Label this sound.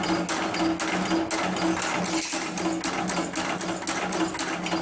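clip machine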